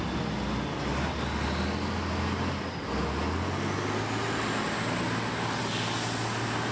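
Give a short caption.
A six-wheeled trial truck's engine revving hard under load as the truck climbs and crawls over a steep muddy slope.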